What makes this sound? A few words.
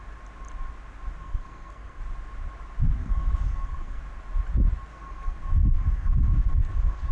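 handling noise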